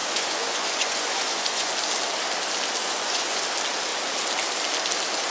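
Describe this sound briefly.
Steady rain falling on the water of a river canal and its grassy banks, an even hiss with many scattered sharp ticks from single drops landing close by.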